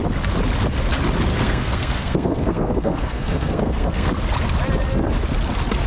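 Wind buffeting the camera microphone over water rushing and splashing along the hull and paddles of a six-man outrigger canoe under way.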